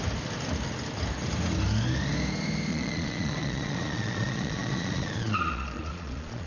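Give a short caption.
Supercharged engine of a classic Ford Mustang with a hood-mounted blower, idling.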